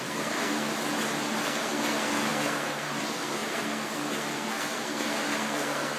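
Steady mechanical running noise with a constant low hum of the Maokong Gondola station's cable-drive machinery.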